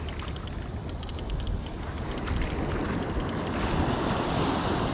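Small surf waves washing up a sandy beach, with wind buffeting the microphone. A wave breaks and rushes in louder from a little past halfway.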